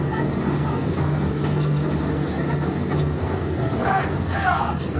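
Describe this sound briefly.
Steady low rumble and murmur of an outdoor crowd.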